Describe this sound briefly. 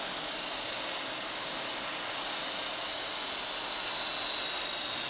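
Yamara Roto 480 radio-controlled model helicopter spooling up.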